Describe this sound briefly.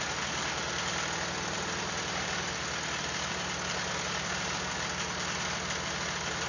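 Briggs & Stratton 20HP Intek V-Twin engine running steadily and evenly just after a rebuild with new pushrods. It is running smoothly, with no sign of a valve-train fault.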